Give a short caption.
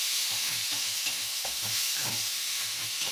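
Onions, sweet peppers and tomatoes sizzling in oil in a pot on a gas burner, a steady hiss broken by a few short scrapes of a wooden spoon stirring in the pot.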